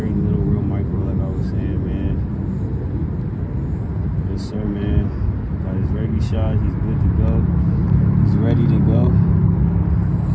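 Indistinct talking over a steady low rumble of parking-lot traffic. The rumble swells for a few seconds near the end, as of a vehicle running close by, and there is one brief click about halfway through.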